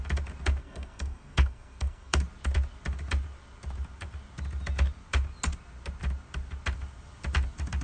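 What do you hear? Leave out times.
Typing on a computer keyboard: a continuous, irregular run of key clicks in quick bursts with short pauses, each stroke carrying a dull low thud.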